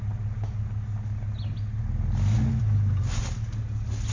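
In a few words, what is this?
vehicle engine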